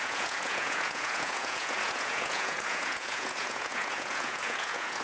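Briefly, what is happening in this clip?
Audience applauding.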